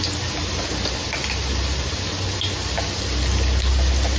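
Kebabs shallow-frying in oil in a frying pan: scattered light ticks and pops, with a wooden spatula nudging them, over a low steady hum that swells a little about three seconds in.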